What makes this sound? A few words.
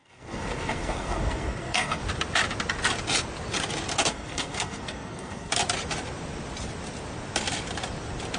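camp gear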